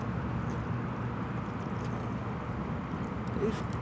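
Steady rush of fast-flowing water below a hydroelectric powerhouse, with a low, even hum underneath.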